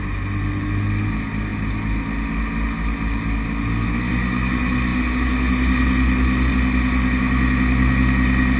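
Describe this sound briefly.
Paramotor's two-stroke engine and propeller running, heard from on board. The engine note shifts up and down several times with the throttle.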